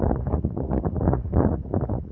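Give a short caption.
Wind buffeting the microphone in gusts: a loud, rough rush with no steady tone, easing briefly a few times.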